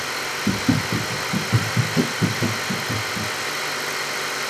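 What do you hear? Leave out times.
BGA rework station running with a steady, even whir.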